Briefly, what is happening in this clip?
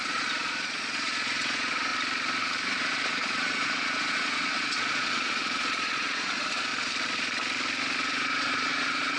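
Yamaha TW200's single-cylinder four-stroke engine running while the bike rides over a gravel and leaf-covered dirt road.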